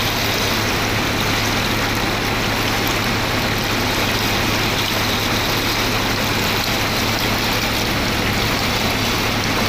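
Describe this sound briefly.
Steady rushing of river water with a low, steady hum underneath.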